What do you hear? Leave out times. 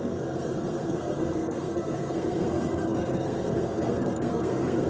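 Steady in-cabin drone of a car cruising, engine and tyre noise.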